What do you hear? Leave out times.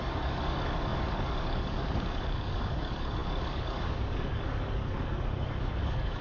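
Honda Super Cub C125's air-cooled single-cylinder four-stroke engine and exhaust running while the scooter is ridden, over a steady rumble of wind and road noise.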